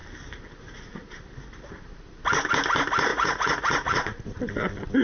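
Airsoft rifle firing a rapid string of about a dozen sharp shots, roughly seven a second, starting about two seconds in and lasting under two seconds. A brief voice follows near the end.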